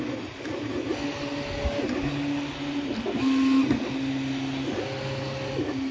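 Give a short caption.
Original Prusa Mini 3D printer printing.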